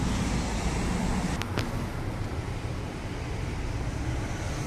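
Town-centre street traffic: a steady low rumble of car engines and tyres, with two sharp clicks close together about one and a half seconds in.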